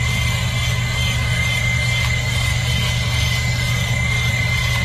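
Norelco rotary electric shaver running steadily, a low hum with a thin high whine. Its heads are pressed into a dab of paste in the palm, honing the blades to seat them in their heads.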